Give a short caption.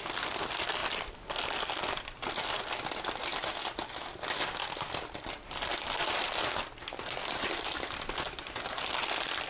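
Thin clear plastic bag crinkling and tearing as it is torn open and peeled off plastic model kit sprues.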